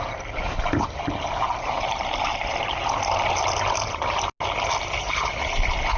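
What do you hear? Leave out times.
Water swirling and trickling inside a clear container as a small water-tornado device runs.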